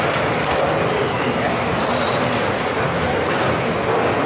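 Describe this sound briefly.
Small radio-controlled racing cars running laps on a hall floor: faint high motor whines that rise and fall in pitch over a steady hiss, with a few short knocks. Voices in the hall murmur underneath.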